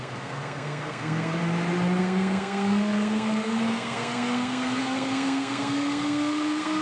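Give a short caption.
Vitamix high-speed blender running.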